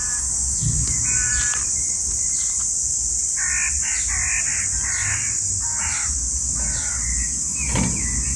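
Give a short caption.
Steady high-pitched chorus of crickets.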